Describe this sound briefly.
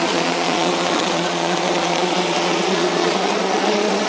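A pack of GT500 and DTM race cars, two-litre turbocharged four-cylinder engines, droning steadily as the field rolls past slowly in two-by-two formation.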